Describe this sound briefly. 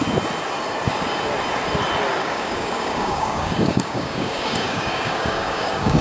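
Jet airliner engines running, a steady roar with a faint whine in it. Gusts of wind buffet the microphone now and then.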